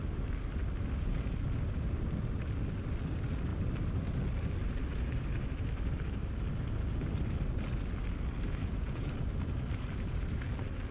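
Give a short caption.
Wind buffeting the microphone of a camera on a moving mountain bike: a steady, loud, low rumble.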